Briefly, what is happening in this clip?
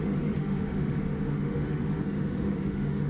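Steady hum of a Boeing 787-8's engines and air systems at taxi power, heard inside the passenger cabin, with a few constant tones held in it and no change in pitch.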